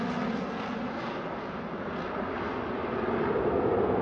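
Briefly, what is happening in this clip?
Fighter jet engines.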